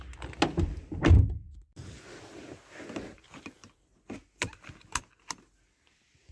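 Car door being pulled shut with a heavy thunk about a second in, after some smaller knocks, then a few sharp clicks as a seatbelt tongue is pushed into its buckle.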